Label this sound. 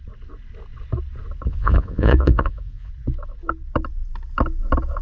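water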